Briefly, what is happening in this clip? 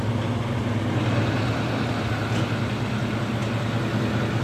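Cold start of the Caterpillar diesel engine in a ZCU20 diesel-electric locomotive.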